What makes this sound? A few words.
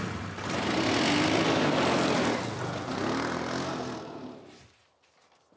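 quad bike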